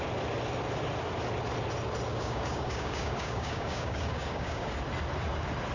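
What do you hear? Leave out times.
Container wagons of a long freight train rolling past, wheels clacking rhythmically over the rail joints over a steady rumble.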